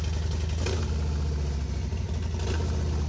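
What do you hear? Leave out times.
Harley-Davidson Low Rider S V-twin engine idling steadily shortly after a cold start, running on freshly installed Screaming Eagle 10 mm spark plug wires and new plugs, and running fine.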